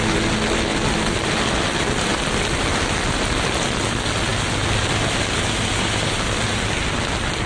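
Steady rainfall, an even hiss of rain falling on the pavement around.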